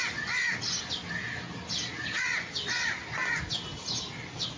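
Birds calling: a pair of short harsh calls at the start, then three more in quick succession a couple of seconds in.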